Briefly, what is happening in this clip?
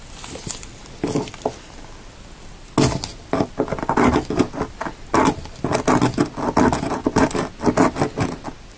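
Steel tool scraping and flaking rust off a corroded pocket knife.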